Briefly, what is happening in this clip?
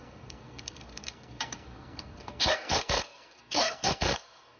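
Impact wrench run in short bursts, rattling the front drive shaft's strap bolts in tight: three bursts.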